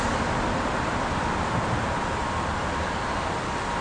Sounds of traffic on the Williamsburg Bridge.
Zoom h6